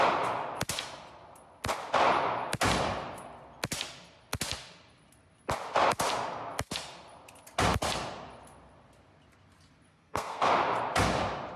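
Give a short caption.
Suppressed 300 Blackout rifle shots, from a Daniel Defense DDM4 PDW with a SilencerCo Omega 300 suppressor.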